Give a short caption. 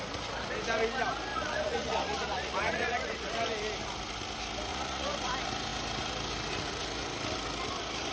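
An engine running steadily at idle, a constant low hum, with people's voices over it.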